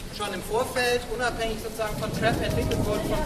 Nürnberg, CRAP 2
Friedrich von Borries opening the CRAP exhibition @ Akademie Galerie.